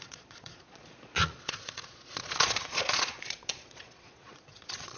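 A kitchen knife cutting into a whole onion on a cutting board, the dry papery skin crackling and tearing as it is cut and peeled away. The sound comes in a few short bursts, with knocks of the blade against the board.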